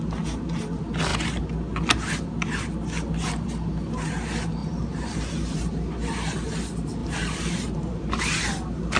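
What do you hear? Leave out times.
Close rubbing and scraping as a frying pan and a cloth are handled on a cutting board.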